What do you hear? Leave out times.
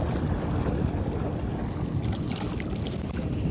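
Wind rumbling on the action camera's microphone over choppy sea water, with a steady low hum underneath.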